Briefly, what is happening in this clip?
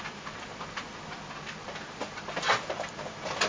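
Knitting needles clicking and yarn rustling as a row of 1x1 rib is knitted.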